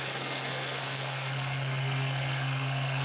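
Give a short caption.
Hot air rework station blowing steadily on a USB port to melt its solder for removal: a constant blower hum with an airy hiss.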